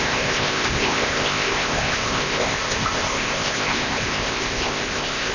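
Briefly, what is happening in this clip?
Steady rain falling, an even hiss with scattered faint drop ticks.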